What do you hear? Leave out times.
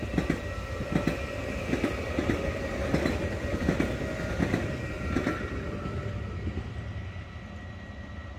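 Electric passenger train passing at speed over a low rumble.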